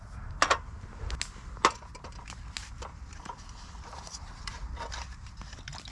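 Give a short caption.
Open wood fire crackling.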